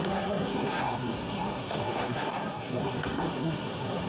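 Metal cutlery clicking and scraping against a plate several times as food is cut and picked up, over a low murmur of diners' voices.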